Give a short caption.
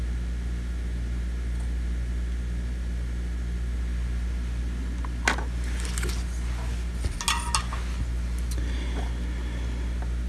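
Steady low electrical hum under a few small clicks and taps from soldering work on the robot vacuum's plastic housing. The clicks are sparse.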